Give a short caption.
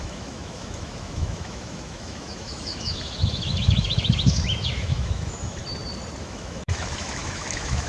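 Small forest stream trickling and running over stones.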